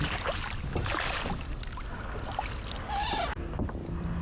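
A small redfish (red drum) splashing in a landing net as it is scooped from the water beside a kayak, with water sloshing and pouring off the net. A single sharp knock comes near the end.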